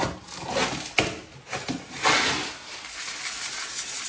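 Metal scoop digging and scraping through clumping cat litter in a plastic litter box, with a paper bag rustling. The scrapes come in irregular bursts, then settle into a softer, steady sifting hiss near the end.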